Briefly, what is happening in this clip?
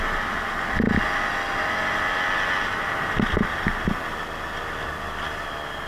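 52cc big-bore two-stroke scooter engine running while riding.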